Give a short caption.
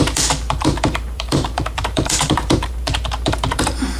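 Computer keyboard typing.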